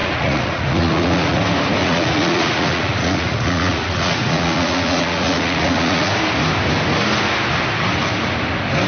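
Monster truck engine revving hard, its pitch climbing and dropping again and again as the truck is driven on and off the throttle.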